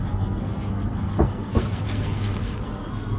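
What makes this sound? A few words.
ambience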